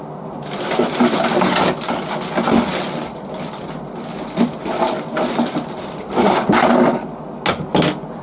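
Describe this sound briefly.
Clear plastic parts of a model V8 engine kit being handled: irregular bursts of clicking, clattering and rustling.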